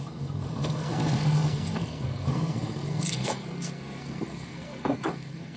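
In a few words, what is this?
vehicle engine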